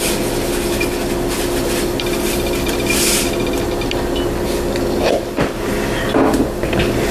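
A steady low hum with faint rustling and scraping, then two short knocks near the end.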